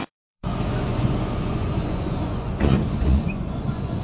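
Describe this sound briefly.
Bus terminal ambience: a parked coach's engine idling with a steady hum under people's background chatter.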